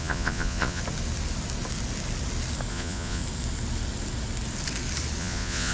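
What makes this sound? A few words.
frying burger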